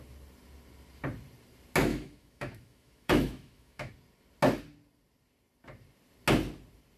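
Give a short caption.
Hammer blows on a Ford Edge's steel hood, banging out a dent.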